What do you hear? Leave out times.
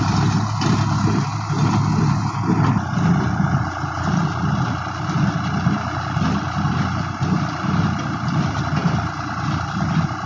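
A New Holland tractor's diesel engine running under load while it drives a New Holland small square baler. The baler is picking up dry sugarcane leaves and packing them into bales, with a steady rhythmic beat from the machinery.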